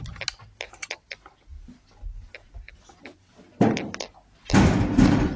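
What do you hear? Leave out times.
Irregular clicks and knocks of people moving about and handling things.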